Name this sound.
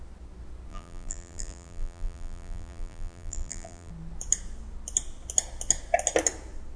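computer mouse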